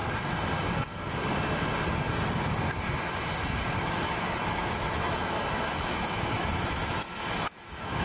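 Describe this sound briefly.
Jet airliner engines running with a steady roar and a faint high whine.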